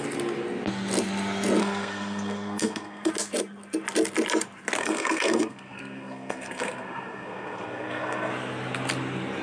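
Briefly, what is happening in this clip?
Hand tools clicking and tapping irregularly against a car radiator's metal frame and core as it is taken apart.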